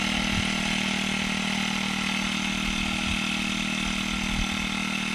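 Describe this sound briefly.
Honda-type four-stroke petrol engine of a Kawashima backpack power sprayer running steadily at a constant speed while spraying, with low sound and vibration.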